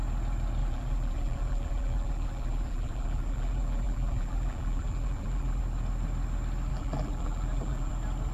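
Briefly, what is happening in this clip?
Diesel dump truck reversing with its beeper sounding in repeated two-tone beeps.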